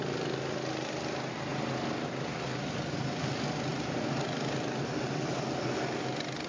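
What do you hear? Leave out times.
Several go-karts' small gasoline engines running together, a steady engine drone that rises and falls a little as the karts lap the track.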